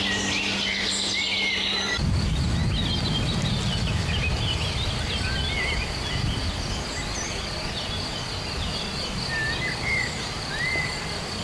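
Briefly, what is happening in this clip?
Wild birds singing and calling, short chirps and trills scattered throughout.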